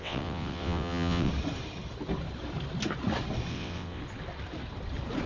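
Wind buffeting the microphone and water slapping against the hull of a small fishing boat drifting on choppy water, with a few sharp knocks: about a third of half a second in, about two and a half seconds in, and near the end.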